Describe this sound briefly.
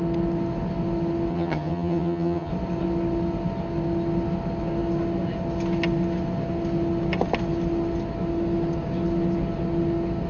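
Airbus A320's jet engines at taxi power, heard inside the cabin.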